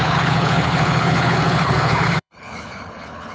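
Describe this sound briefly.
Heavy diesel engine running steadily close by, with a fast, even pulse.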